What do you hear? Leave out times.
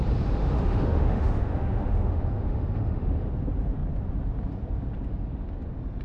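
A road vehicle passing close by.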